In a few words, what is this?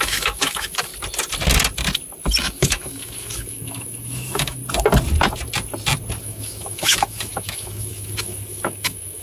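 ladder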